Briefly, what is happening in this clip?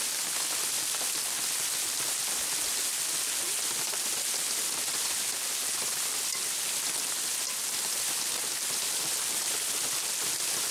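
Steady rain falling on the forest's trees and leaf litter.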